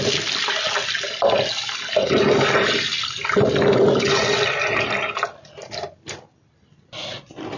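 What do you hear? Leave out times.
Kitchen tap water running onto jolpai (Ceylon olives) in a plastic colander in a steel sink as they are washed by hand.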